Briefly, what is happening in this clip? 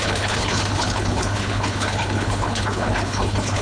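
Plastic shipping bag crinkling and the water in it sloshing as hands reach in to catch a discus. A steady low hum of fish-room equipment runs underneath.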